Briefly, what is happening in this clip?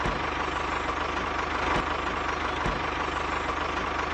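Tractor engine running steadily with a fast, even knock and a constant hum.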